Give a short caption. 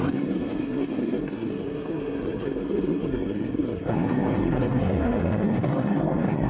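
CH-53 heavy-lift helicopter's rotor and turboshaft engines running loud and steady, hovering with an underslung cargo load and turning on the ground. The sound shifts abruptly several times as the shots change.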